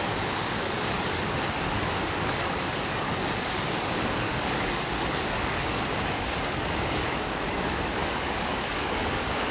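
Waterfall and its creek rushing: a loud, steady, even wash of falling water.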